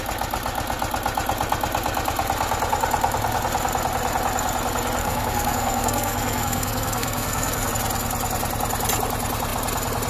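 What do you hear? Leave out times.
The single-cylinder diesel engine of a two-wheel power tiller runs steadily with a fast, even chugging while the machine tills the field.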